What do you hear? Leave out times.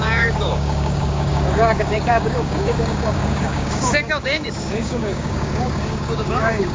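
Truck engine idling steadily.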